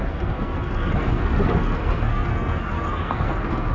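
Car driving at low speed, heard from inside the cabin: a steady engine and road rumble with a few light knocks.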